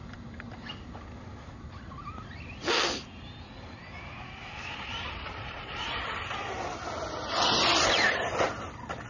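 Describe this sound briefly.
Team Redcat BE6S 1/8-scale electric RC truck running at a distance.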